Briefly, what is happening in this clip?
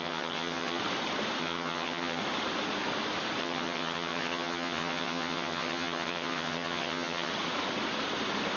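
Small waterfall spilling over rocks into a shallow stream pool: a steady, even rush and splash of falling water.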